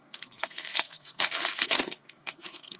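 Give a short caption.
Trading cards being handled and slid against each other.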